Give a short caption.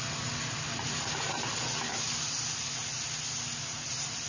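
Alfredo cream sauce sizzling in a very hot pan with penne as the pan is tossed over a gas burner, a steady hiss with a few light clicks of the pan. A steady low hum runs underneath.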